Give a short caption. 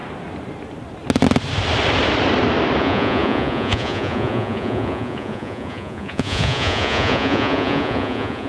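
Aerial firework shells bursting.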